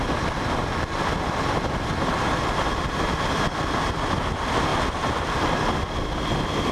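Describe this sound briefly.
Sport motorcycle riding at a steady pace: wind rushing over the bike-mounted camera's microphone, with the engine running underneath.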